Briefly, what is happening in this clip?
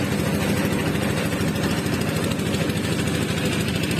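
Boat engine running steadily under way, with a rapid knocking beat and a constant low hum that does not change.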